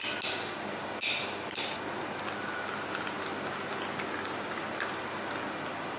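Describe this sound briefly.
A wire whisk clinking against the sides of a glass measuring jug while mixing chocolate cake batter.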